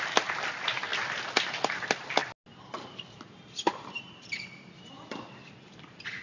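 Spectators clapping for about three seconds, stopping abruptly; then a tennis ball struck by rackets and bouncing in a rally, a few separate sharp knocks, with birds chirping.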